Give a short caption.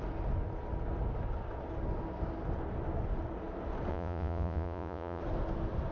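Wind rushing over the microphone while riding a bicycle, with a steady hum running underneath.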